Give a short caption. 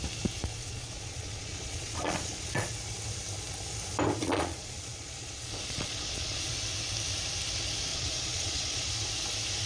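Chopped onions sizzling in oil in a frying pan.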